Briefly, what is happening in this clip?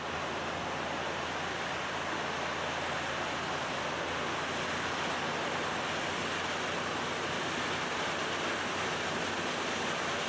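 Steady rush of water pouring over a stone dam spillway.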